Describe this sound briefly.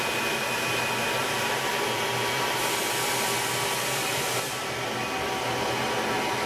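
Fadal VMC 3016HT CNC vertical machining center running under power: a steady motor whir with several whining tones.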